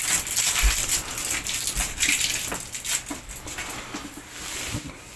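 Sweet wrapper crinkling as a wrapped candy is unwrapped by hand, a faint crackle that thins out and fades about two and a half seconds in.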